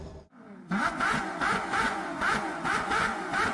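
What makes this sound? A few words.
car engine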